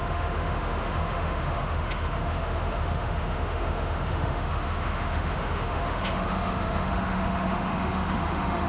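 Fuel tanker truck's engine idling steadily, with a steady whine over the low hum. Two short clicks come in partway through.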